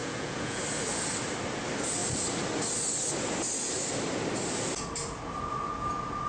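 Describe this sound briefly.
A SEPTA Silverliner IV electric train rolls in along an underground platform, rumbling, with a run of short high-pitched bursts from its wheels and brakes.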